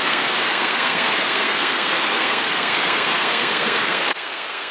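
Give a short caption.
Steady, even rushing hiss of rainforest background noise, with no distinct calls or knocks.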